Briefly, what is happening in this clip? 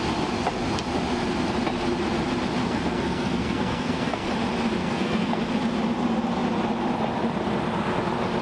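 A steam-hauled passenger train's steel wheels roll past on the rails with a steady rumble.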